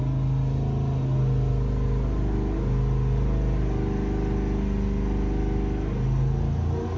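Test engine running on an engine dynamometer just after the start-up call, a steady loud engine note with a deep rumble underneath.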